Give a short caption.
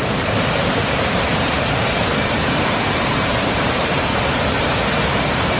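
Shallow rocky stream flowing over stones and small cascades: a steady, even rush of water that does not change.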